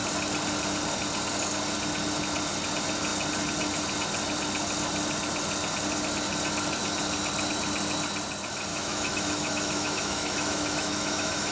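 Emco Unimat 3 mini lathe running, driven by a bench-drill motor through a urethane belt, while turning a small brass bolt: a steady hum with a fast, even ticking over it.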